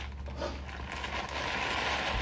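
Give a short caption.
Steady low room hum with a few faint rustles and clicks.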